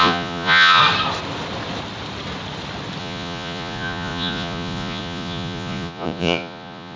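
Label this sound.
goose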